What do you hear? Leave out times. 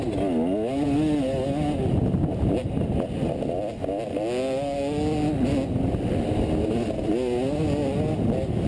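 Motocross bike engine, heard close from an onboard camera, revving hard and falling back again and again as the rider accelerates, shifts and brakes around a dirt track.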